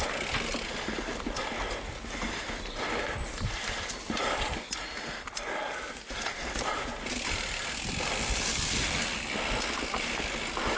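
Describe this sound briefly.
Electric mountain bike rattling and clattering over a rough trail: irregular knocks and clicks from the frame, chain and tyres striking stones, with wind rumble on the microphone.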